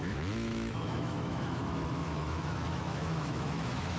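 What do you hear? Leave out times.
Motocross bike engines running loud at high revs.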